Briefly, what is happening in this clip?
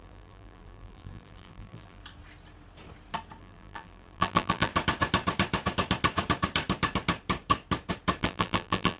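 Hammer rapidly striking steel welding rods on a vise's anvil face, knocking the flux coating off the electrodes.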